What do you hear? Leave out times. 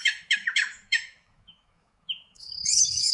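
Purple-crowned lorikeets calling.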